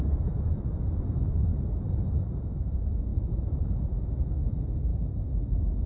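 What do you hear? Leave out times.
Steady, deep rumbling noise with no clear pitch, a dramatic rumble on a film soundtrack.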